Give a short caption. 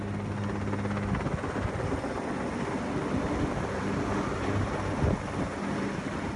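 Sikorsky S-58ET cargo helicopter hovering close overhead with a sling load, its rotor beat and engine drone loud and steady.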